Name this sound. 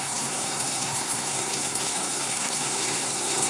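washing machine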